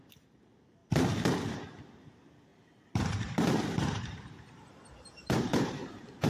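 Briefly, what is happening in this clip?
A 36-shot 2.5-inch double-break firework cake firing shell after shell.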